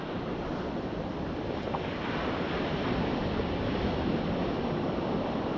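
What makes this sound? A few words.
surf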